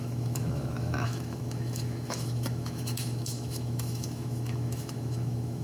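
A sheet of origami paper crinkling and crackling in the fingers as it is pleated and creased, a scatter of small sharp crackles over a steady low hum.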